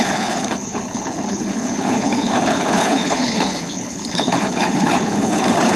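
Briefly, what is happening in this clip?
Drifter drift kart's wheels rolling and sliding over asphalt, a rough grinding rumble that swells as the kart comes close and fades as it pulls away, several times over. Crickets chirp steadily in the background.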